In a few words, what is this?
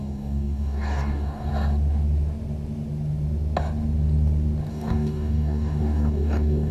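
tractor engine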